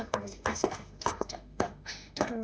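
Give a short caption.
Fingers tapping and knocking on the tablet that is recording, right at its microphone.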